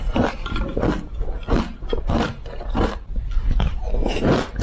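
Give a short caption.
Crushed ice being bitten and chewed close to the microphone.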